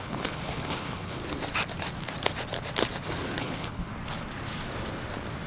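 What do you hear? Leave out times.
Rustling and crackling in dry leaves and twigs, with scattered small snaps.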